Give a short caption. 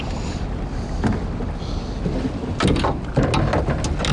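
Scattered knocks and clunks of people and gear moving about a small fishing boat's deck.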